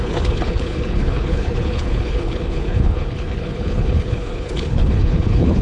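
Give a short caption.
Wind buffeting a chest-mounted GoPro's microphone while riding a road bike, a steady low rumble that swells in places, with a few sharp clicks and knocks scattered through it.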